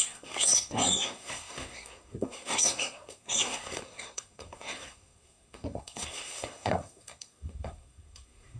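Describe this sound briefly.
Inflatable vinyl dolphin toy squeaking, creaking and rubbing as high-heeled sandals press down on and squash it, in irregular bursts with short high squeals and pauses between. Now and then a heel thuds on the floor.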